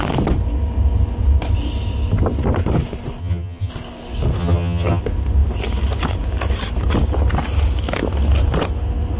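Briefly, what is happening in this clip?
Paper bus timetable leaflets being handled and swapped: scattered short rustles and crackles of paper, about a dozen, over a low steady rumble.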